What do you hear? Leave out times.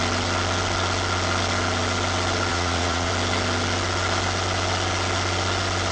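Zetor Crystal 16145 Turbo tractor's turbocharged diesel engine running steadily while driving, close to its upright exhaust stack; the engine note holds even with no revving.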